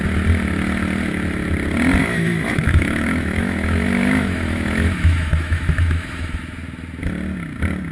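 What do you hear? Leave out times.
ATV (quad bike) engine revving up and down as it is ridden, its pitch rising and falling with the throttle.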